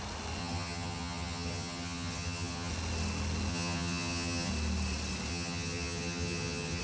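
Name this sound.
drill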